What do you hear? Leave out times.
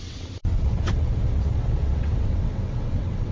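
Cabin noise of a Kia Morning (Picanto) hatchback being driven: a steady low rumble of engine and road noise.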